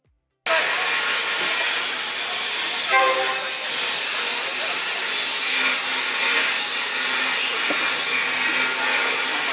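After a second of silence, a steady outdoor hiss of the railway market starts, and a train horn gives a short toot about three seconds in as the train approaches.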